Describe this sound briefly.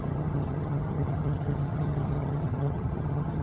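Jet airliner engines. First a low-flying Boeing 777 on approach passes with a loud rush and a steady high whine that fades.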